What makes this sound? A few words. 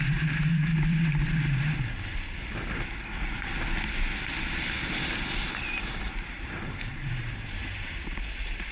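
skis on snow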